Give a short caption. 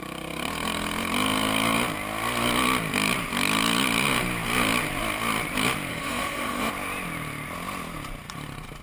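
Dirt bike engine ridden hard on a dirt track, heard from a helmet-mounted camera: the engine note rises and falls again and again as the throttle opens and closes.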